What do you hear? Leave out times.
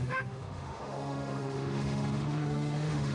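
Pickup truck engine revving.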